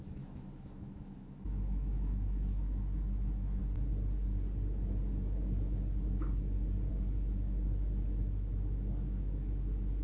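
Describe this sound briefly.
Steady low rumble with a constant hum.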